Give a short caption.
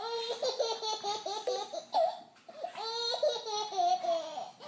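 Baby laughing in repeated bouts, each a string of high, rising and falling laughs.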